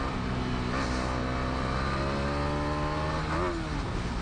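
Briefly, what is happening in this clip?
Bajaj Dominar 400's single-cylinder engine pulling hard under full throttle.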